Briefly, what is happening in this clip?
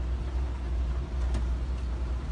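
Engine of an M274 Mule military utility vehicle running steadily as it drives, a constant low rumble with a few brief clicks and knocks.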